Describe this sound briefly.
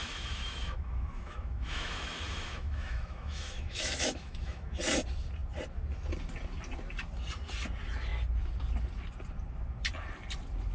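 A person slurping instant ramyeon noodles from a metal pot: a run of short, noisy slurps with breathing between them.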